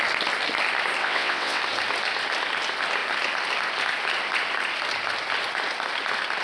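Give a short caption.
Audience applauding in an auditorium.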